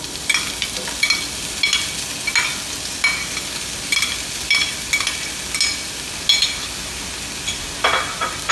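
Chopped onions frying in hot vegetable oil, sizzling steadily from the moment they go in, while a utensil stirs them and knocks against the pan about once or twice a second with a ringing metallic clink. Near the end come two longer scrapes across the pan.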